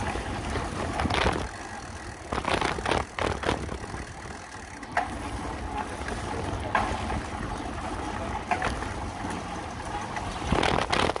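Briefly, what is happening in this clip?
Bicycle riding over rough, patched asphalt: a steady low rumble of wind on the microphone, with scattered rattles and knocks as the bike goes over bumps.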